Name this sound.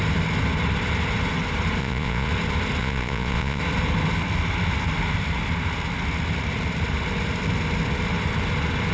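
motorcycle engine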